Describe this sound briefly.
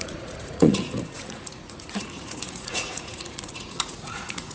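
Flock of Humboldt penguins crowding and shuffling on hard ground: a busy patter of small taps and clicks, with a few short low calls scattered through.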